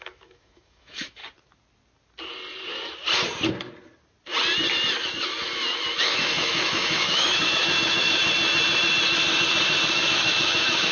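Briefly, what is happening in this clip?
Cordless drill with a 9/16 socket on the flywheel nut spinning over a Briggs & Stratton 8 hp engine with its spark plug removed, to test for spark. A few clicks.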